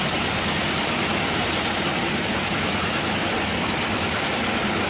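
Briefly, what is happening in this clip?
Sawmill band saw running and cutting lengthwise through a bayur log, a loud, continuous machine noise.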